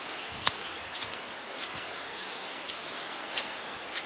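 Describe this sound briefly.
Footsteps crunching and scuffing on a leaf-strewn dirt path, irregular, with a few sharper snaps.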